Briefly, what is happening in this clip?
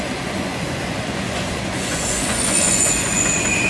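Covered hopper cars of a long freight train rolling past on a curve: a steady rumble of steel wheels on rail, with thin high wheel squeal coming and going as the flanges grind through the curve.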